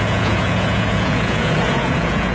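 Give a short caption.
Diesel engine of a heavily loaded truck labouring on a slope.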